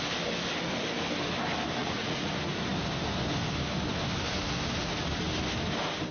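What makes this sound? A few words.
pressure washer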